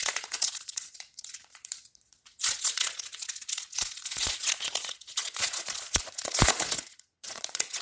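Crinkling and crackling of a trading-card pack's wrapper being handled, in irregular rustling bursts with brief pauses about two seconds in and near the end.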